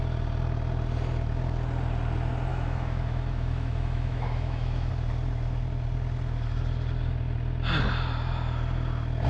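2012 Suzuki GSX-R750's inline-four engine idling steadily while the bike stands still. There is a brief louder noise about seven and a half seconds in, and the engine note wavers near the end.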